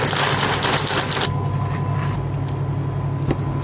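Dry Cheerios poured from the box into a ceramic bowl: a dense rattle of many small pieces landing for about a second and a half, then a softer pour. A steady low hum runs underneath.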